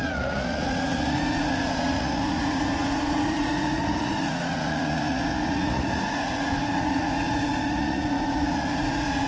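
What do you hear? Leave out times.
Radio-control aircraft engines and propellers running in flight, loud and steady.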